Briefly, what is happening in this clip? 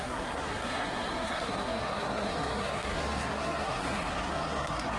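Class 66 diesel-electric locomotive's two-stroke V12 engine running under power: a steady low drone with a high whine that rises slowly in pitch, and a few faint clicks.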